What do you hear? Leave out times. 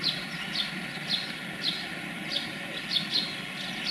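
Small birds chirping over and over.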